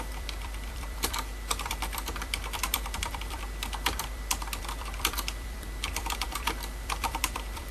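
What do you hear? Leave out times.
Touch typing at about 50 words per minute on a Fnatic Gear miniSTREAK mechanical keyboard with Cherry MX Silent Red switches, which are linear and dampened. The keystrokes come fast and uneven, with brief pauses between runs.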